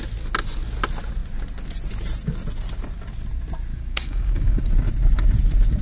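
Road rumble inside a car driving on a dirt farm track, with a few sharp knocks and rattles. The low rumble grows louder about three and a half seconds in.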